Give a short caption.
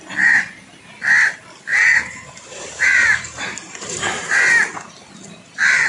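A crow cawing repeatedly: about ten short caws, spaced unevenly, with short pauses between runs.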